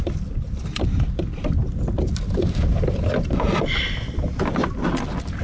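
Water lapping against a fishing kayak's hull, with scattered small clicks and knocks as fishing tackle and a fish-grip tool are handled aboard.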